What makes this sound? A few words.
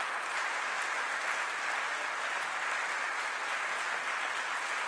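applause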